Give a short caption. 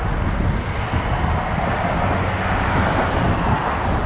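Wind buffeting the microphone of a bicycle-mounted action camera while riding, over steady road and traffic noise.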